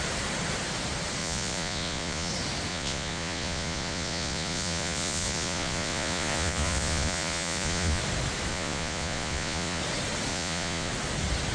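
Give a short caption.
Hurricane wind and heavy rain making a steady rushing noise.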